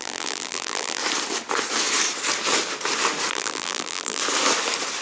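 Nylon Ozark Trail backpack being handled: fabric rustling and straps swishing, with a few sharp clicks from its buckles, the sharpest about four seconds in.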